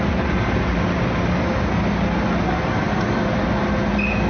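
MTR metro train running along the platform, a steady rumble with a low electric hum.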